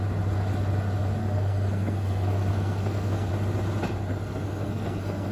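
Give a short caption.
Komatsu D85EX crawler dozer's diesel engine running steadily under load as the dozer pushes earth and rock with its blade.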